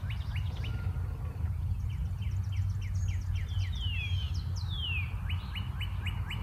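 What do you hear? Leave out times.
Several songbirds singing and calling, with repeated downward-sliding whistled notes and fast trills, over a steady low background rumble.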